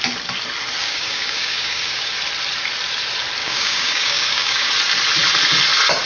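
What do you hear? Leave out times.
Chuck roast searing in hot fat in a stainless steel pan, the final sear of a reverse sear: a steady sizzle.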